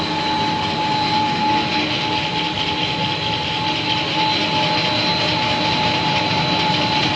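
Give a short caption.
Machinery of a pillow-snack extrusion line running: a continuous mechanical din with two steady high whines.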